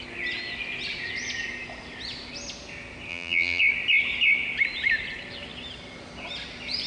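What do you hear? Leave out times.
A bird singing.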